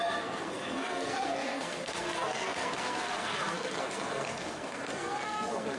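Many voices overlapping in a large sports hall, several people calling out at once over general chatter.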